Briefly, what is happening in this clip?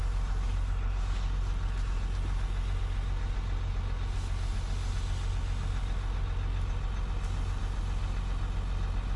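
Semi truck's diesel engine idling steadily, a constant low hum.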